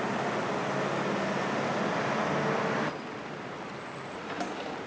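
A motor vehicle's engine running close by, a steady low hum over the hiss of wet-road traffic and rain. The sound cuts off abruptly about three seconds in, leaving a quieter rain-and-street hiss with a couple of faint clicks.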